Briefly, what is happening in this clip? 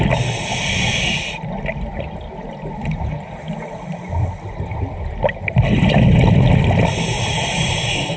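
Scuba diver breathing through a regulator underwater: hissing inhalations.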